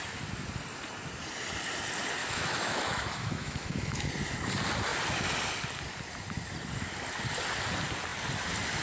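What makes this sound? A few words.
ocean waves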